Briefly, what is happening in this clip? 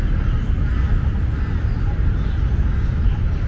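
Tuxedo cat purring steadily as its cheek is scratched: a dense, low fluttering rumble. Faint bird chirps sound above it.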